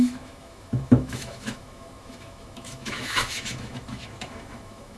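Thick, card-like photo-book pages handled and turned by hand: two soft taps about a second in, then a papery swish of a page turning a little past three seconds, with faint rubbing in between.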